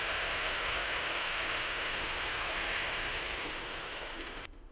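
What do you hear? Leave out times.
Hot oil and roasted rice in a wok hissing and sizzling loudly as chicken broth is poured in, sending up steam.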